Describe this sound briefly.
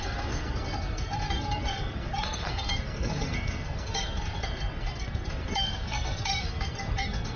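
Cowbells on grazing cows clanking irregularly and ringing, over a steady low rumble.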